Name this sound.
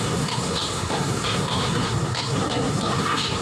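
wok spatula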